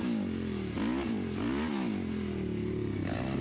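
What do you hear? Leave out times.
Off-road vehicle's engine revving up and easing off again and again as it rides a bumpy dirt trail, with a few brief knocks over the rough ground.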